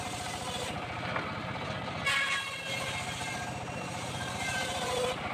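Homemade circular saw running and ripping old mahogany planks, with a steady low drive under the blade's pitched whine, which swells about two seconds in as a board goes through.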